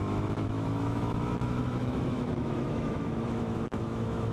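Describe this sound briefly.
Suzuki DR-Z400E's single-cylinder four-stroke engine pulling at high revs in fifth gear, its note slowly rising as the bike speeds up to about 49 mph, with wind rushing over the microphone.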